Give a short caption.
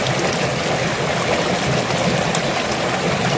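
Shallow rocky stream flowing and splashing over stones, a steady rushing.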